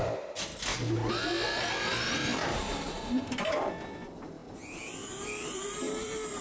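Machine-like whirring with rising and falling whines and a few sharp knocks, then a steady high hiss under more whines over the last couple of seconds.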